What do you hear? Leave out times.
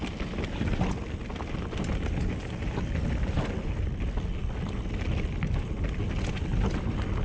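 Mountain bike running fast downhill over a chunky dirt trail: continuous tire rumble with constant rattling and clattering of the bike over rough ground, and wind buffeting a chest-mounted camera's microphone.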